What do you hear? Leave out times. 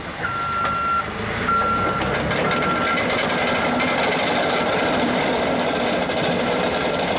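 Cat D6T LGP crawler dozer running under way, its C9.3 ACERT diesel engine steady throughout.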